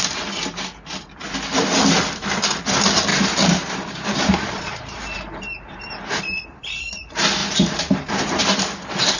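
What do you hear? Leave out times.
A savannah monitor shaking and thrashing a rat about on gravel substrate in a glass tank. The result is irregular rattling, scraping and knocking of gravel in flurries, with brief lulls.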